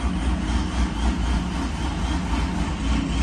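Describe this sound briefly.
Cammed, ProCharger-supercharged V8 of a Pontiac G8 GT idling on a chassis dyno.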